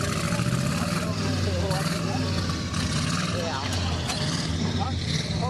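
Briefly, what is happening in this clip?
A vehicle engine running and revving, its pitch stepping up and down.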